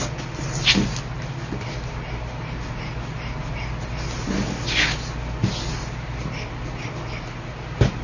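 Short puffs of air from a hand-squeezed rubber air blower bulb, blowing across wet alcohol ink on paper. There are two main puffs, about half a second in and about four and a half seconds in, over a low steady hum.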